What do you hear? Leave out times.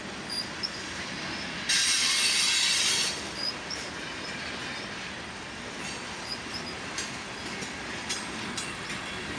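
Freight cars of a mixed train (boxcars, covered hoppers, tank cars) rolling past close by: a steady rumble of steel wheels on rail. High-pitched wheel squeal comes in three stretches.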